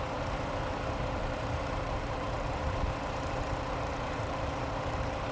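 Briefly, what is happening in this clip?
2012 Pierce Velocity fire engine's diesel engine idling steadily, its sound shifting abruptly several times between shots.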